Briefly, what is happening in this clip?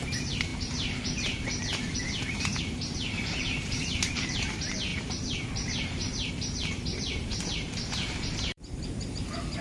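Outdoor ambience.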